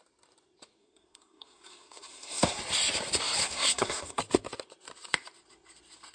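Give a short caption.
A small paperboard product box being handled and opened by hand.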